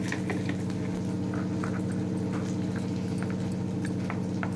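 Metal spoon stirring spice powder in a small glass bowl, with sparse light clicks and scrapes against the glass. Underneath is a steady low hum.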